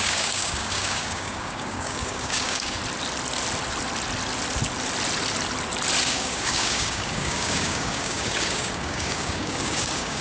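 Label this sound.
water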